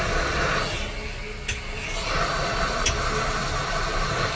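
Hot air rework gun blowing steadily, its hiss dropping away for about a second near the start and then coming back. Two light ticks, about a second and a half apart.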